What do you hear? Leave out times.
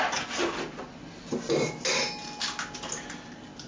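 Eggs being cracked on the rim of a stainless steel mixing bowl.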